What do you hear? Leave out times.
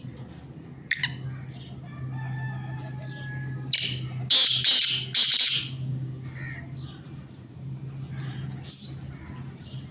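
Caged black francolin calling.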